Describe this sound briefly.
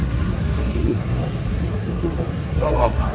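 Crowd of people talking over one another, with a steady low hum and rumble underneath.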